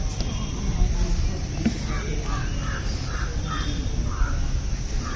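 Crows cawing, a run of short caws about two a second starting about two seconds in, over a low rumble.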